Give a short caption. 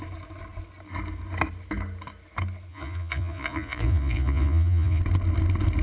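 Wind rumbling on the microphone of a camera on the move, with scattered knocks and rattles.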